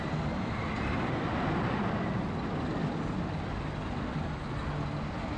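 Steel roller coaster cars running along their track, a steady rolling rail noise that swells about half a second in.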